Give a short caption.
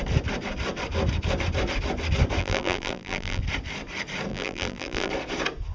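Hand sanding of a fiberglass pontoon hull with a small sanding block.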